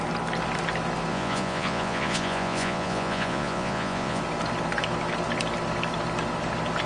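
Stingray wings deep-frying in a pan of hot oil: a steady bubbling sizzle with many small scattered pops and crackles.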